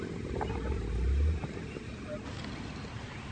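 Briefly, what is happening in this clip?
Blue slate tom turkey in full strut, giving its spit-and-drum display.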